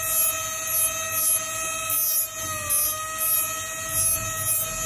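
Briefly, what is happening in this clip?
Electric rotary handpiece (jeweller's micromotor) running with a steady high whine, its pitch dipping briefly several times as the bur is pressed into the gold and slows under load.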